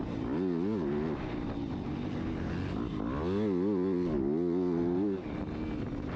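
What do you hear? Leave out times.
Yamaha motocross bike's engine, heard onboard while being ridden hard: it revs up and drops back again and again as the throttle is opened and shut.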